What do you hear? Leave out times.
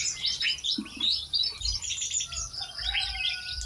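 Dense high-pitched chirping and twittering from a mixed group of small aviary birds, with blue-crowned hanging parrots among them.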